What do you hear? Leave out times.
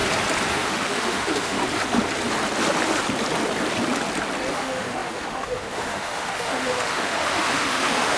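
Sea waves washing against a rocky shore: a steady rushing surf that swells and eases in several surges.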